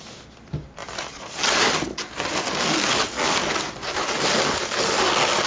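Latex modeling balloons, a black 260 among them, rubbing against each other and the hands as they are twisted and handled, making a loud rubbing and crackling noise that starts about half a second in.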